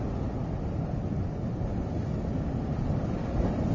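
Sea waves washing against a rocky shore, with wind rumbling on the microphone. Near the end a wave breaks and splashes against the rocks, a little louder.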